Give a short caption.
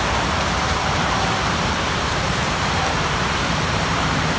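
Flash-flood water of a debris flow rushing down a creek channel: a steady rushing of churning water.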